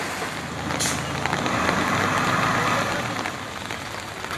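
Rain falling on a wet street while a motor vehicle runs and passes, louder about two to three seconds in, with a short sharp hiss about a second in.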